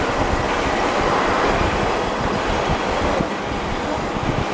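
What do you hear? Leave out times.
Horizontal boring machine running, its spindle driving a twist drill into a metal block: a steady machine hum and rumble with the noise of the drill cutting.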